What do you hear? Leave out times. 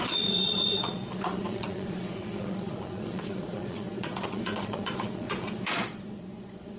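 Screwdriver turning out a screw from the metal side frame of a Xerox WorkCentre copier's IBT belt unit: scattered clicks and scrapes of the tool on screw and frame.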